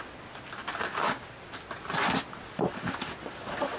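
Packing tape on a cardboard shipping box being slit and torn open and the cardboard flaps pulled apart: a few short rasping tears and a sharp tap near the end.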